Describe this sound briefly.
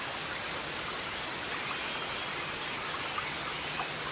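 Forest ambience: birds calling over a steady even hiss.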